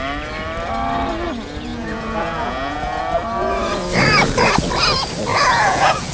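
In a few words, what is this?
cattle, pigs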